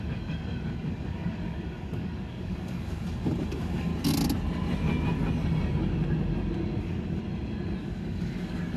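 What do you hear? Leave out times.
Norfolk Southern freight cars rolling past, their steel wheels clattering steadily over the rail joints.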